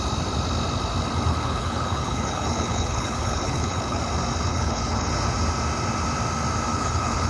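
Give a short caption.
Steady mechanical drone: a low rumble with several constant high whining tones over a hiss, unchanging throughout.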